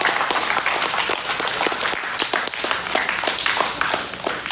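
Applause: many people clapping irregularly, tapering off near the end.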